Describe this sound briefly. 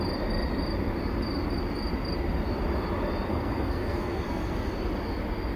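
Airbus A330-200 jet engines running at taxi power, a steady rumble that eases off slowly. Insects in the grass chirp in a rapid, even pulse over it.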